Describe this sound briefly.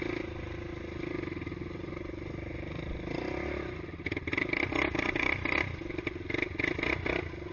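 Honda ATC 350X three-wheeler's single-cylinder four-stroke engine running under the rider, with three spells of hard revving between stretches of steadier running.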